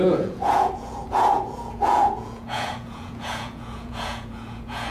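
A man breathing hard and fast under heavy leg-press effort: forceful breaths about one every 0.7 seconds, loudest in the first couple of seconds, then weaker. A steady low hum runs beneath.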